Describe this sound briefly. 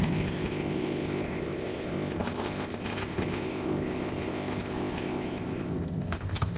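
1972 Cadillac's V8 engine running under load as the car is driven off-road, with frequent knocks and rattles from the body and cabin as it bounces through the brush.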